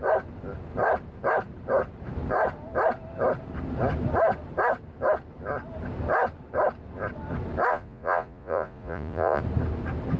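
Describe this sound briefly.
Belgian Malinois singing.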